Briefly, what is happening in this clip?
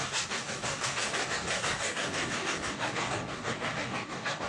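Union Pacific 844, a FEF-3 steam locomotive, passing at speed with rapid, even exhaust chuffs over the clatter of the train.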